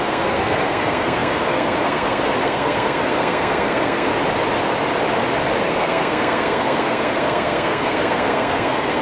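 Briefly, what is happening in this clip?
River rapids rushing: a steady, even rush of white water over rocks.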